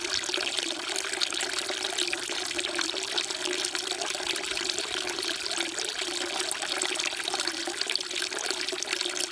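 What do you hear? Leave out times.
Water falling in a steady, unbroken stream and splashing into water, the running sound of a temple's stone water trough.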